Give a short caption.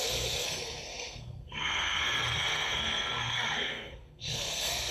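A woman's slow, deep breaths close to the microphone.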